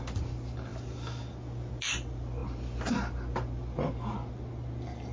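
A few short clinks and taps of drinking glasses and tableware, the sharpest about one and a half seconds in and three or four smaller ones soon after, over a low steady hum.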